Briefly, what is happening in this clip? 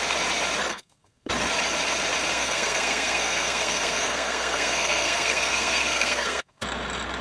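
Milling machine spindle running a twist drill into a solid aluminium block: a steady motor hum with the drill's cutting noise.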